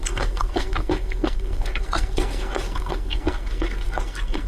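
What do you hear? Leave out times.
A person eating seafood close to the microphone: continual biting and chewing with many small crunchy, wet clicks, over a low steady hum.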